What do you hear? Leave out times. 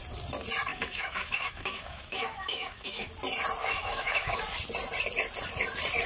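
A spatula stirring and scraping thick chicken masala around a black iron kadai, with the sizzle of the gravy frying.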